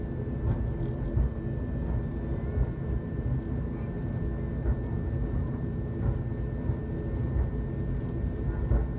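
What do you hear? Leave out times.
ATR 72-600's Pratt & Whitney PW127M turboprop engines and propellers droning at taxi power, heard inside the cabin. It is a steady hum of several held low tones with a faint thin whine above it, over a low rumble.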